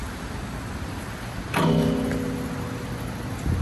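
A BMX bike's single loud metallic clang with a ringing tail, about two seconds in, as it strikes the skatepark's metal or concrete features; a softer thump follows near the end.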